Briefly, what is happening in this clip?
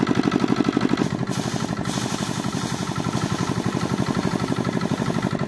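Engine-driven wire-loop drum rice thresher running steadily, a fast even knocking rhythm from the engine and belt drive, with the rattle of rice sheaves being threshed against the spinning drum.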